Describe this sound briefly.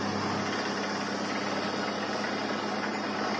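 Truck-mounted borewell drilling rig running, its engine droning steadily under a loud rush of air and spray as water and mud are blown up out of the borehole.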